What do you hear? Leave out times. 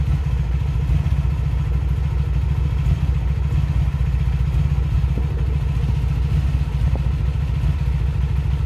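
Honda Magna VF750C's liquid-cooled V4 engine idling steadily, still cold early in its warm-up.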